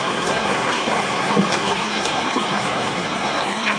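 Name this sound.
deep fryer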